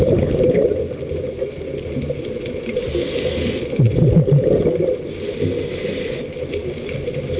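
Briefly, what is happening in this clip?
Scuba diver's regulator breathing underwater.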